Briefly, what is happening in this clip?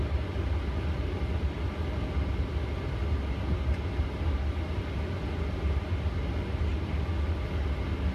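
Steady noise inside a taxiing Boeing 777: a deep low rumble under a constant whine from the idling engines and air systems.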